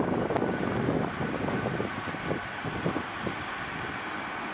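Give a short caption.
A Great Western Railway Intercity Express Train (Class 800-series multiple unit) rolling slowly through the station pointwork.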